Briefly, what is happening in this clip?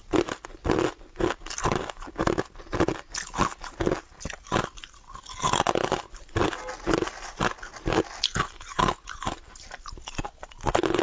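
A person chewing crushed ice close to the microphone.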